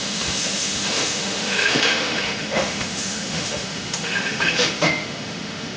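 GemiFill C-model automatic volumetric filling machine running, with its can conveyor: a steady mechanical noise with sharp clanks and clicks at irregular intervals as metal cans knock along the line under the filling head. The clanks stop about four and a half seconds in and the noise quietens.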